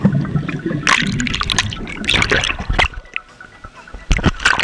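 Pool water heard through an action camera's microphone underwater: a muffled, rumbling gurgle of bubbles with many small ticks. Near the end come a few sharp splashes of water slapping against the camera at the surface.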